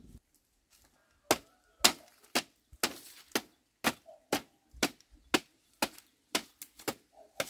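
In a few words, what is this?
bamboo knocking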